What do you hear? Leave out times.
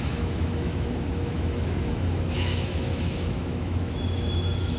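Doosan CNC vertical mill running with a steady, constant low hum.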